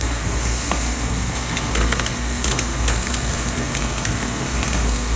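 Scattered light clicks and taps of small plastic parts as a toddler handles a plastic shape-sorter toy with telephone-style buttons, over a low rumble of handling noise.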